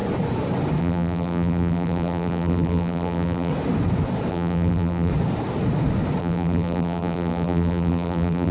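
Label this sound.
car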